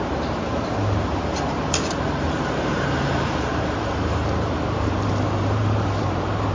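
Steady background noise with a low hum, like a fan or machine running, and two sharp clicks about one and a half seconds in.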